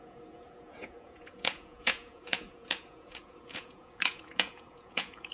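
Passion fruit seeds crunching as a mouthful of pulp is chewed: a run of sharp, crisp clicks, about two or three a second, starting about half a second in.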